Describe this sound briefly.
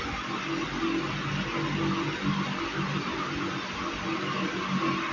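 Steady hiss of room noise, with faint low tones that come and go.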